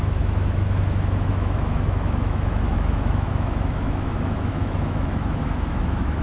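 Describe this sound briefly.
Road traffic passing along a city street.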